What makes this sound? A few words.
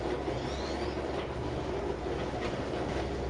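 horn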